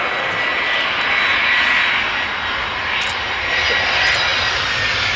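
Airbus A320's IAE V2500 jet engines running steadily through the flare and touchdown, a dense rush with a thin high whine on top. The thrust is still up at touchdown, which the uploader calls a poor landing with the thrust reduced too late.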